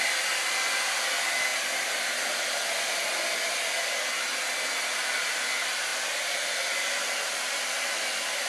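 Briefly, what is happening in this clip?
Hair dryer running steadily: a constant rush of blown air with a faint steady whine.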